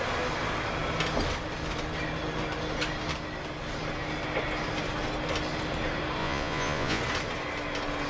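Scania L94UB bus on the move, heard from the front of the cabin: the rear-mounted Scania DC9 9-litre six-cylinder turbo diesel runs steadily under a low hum and road rumble, with scattered clicks and rattles through the body.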